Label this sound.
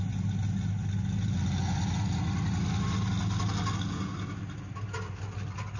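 car engine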